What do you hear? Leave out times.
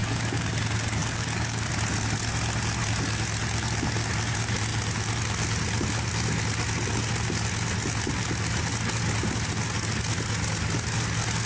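Rolls-Royce Griffon Mk 58 V12 aero engine in a tractor-pulling tractor, running steadily at idle on a test run.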